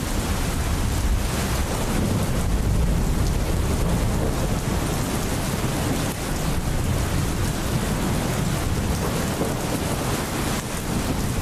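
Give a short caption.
Heavy rain pouring steadily, with low rolling thunder swelling a few times underneath.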